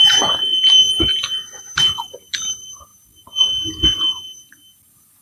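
Close-up eating sounds from a man eating rice and chicken with his hand: wet chewing, lip smacks and sharp mouth clicks for about five seconds, then the sound drops away. A steady high-pitched tone runs along with them, on and off.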